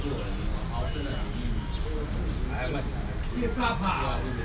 宜蘭中山公園, Luodong Township - in the park
in the park, A group of old people playing cards, Binaural recordings, Sony PCM D100+ Soundman OKM II